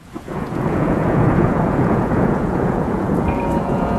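Heavy rain with a low rumble of thunder, fading in at the start and swelling about one and a half seconds in. Bell-like chime tones enter near the end.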